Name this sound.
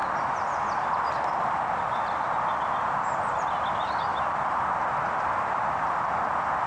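golf shot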